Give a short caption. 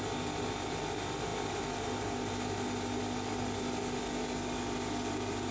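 Homemade 20 cm disc sander's 220 V electric motor running with no load, a steady whir and hum of the spinning disc.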